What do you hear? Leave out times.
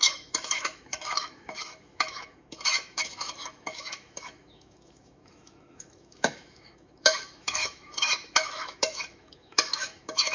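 Spices being scraped off a plate onto a lamb leg in a roasting pan, in runs of short, quick scraping strokes against the dish.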